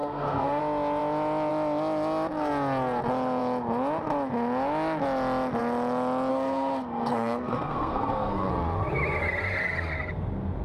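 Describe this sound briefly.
Drift cars' engines revving hard, their pitch rising and falling constantly as they slide, with tyres squealing and skidding.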